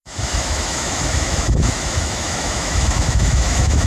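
Wind buffeting the microphone over sea surf breaking on rocks: a steady hiss with uneven low gusts, the strongest about one and a half seconds in.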